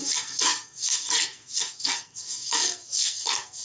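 Wooden spatula scraping and stirring dry semolina around a metal kadhai in repeated strokes, about two or three a second: semolina being dry-roasted for upma.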